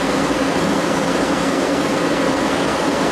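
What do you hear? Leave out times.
Doosan Puma 240B CNC turning center standing powered up: a steady fan-like rush with an even low hum that does not change.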